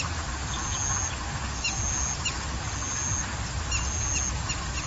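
Outdoor field ambience: short, quick falling bird chirps every second or so over a steady high thin whine and a high note that repeats about once a second, with a low rumble underneath.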